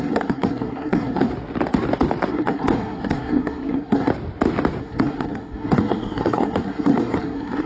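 Fireworks display: a rapid, irregular run of bangs and pops from bursting shells, several a second, over a continuous low rumble.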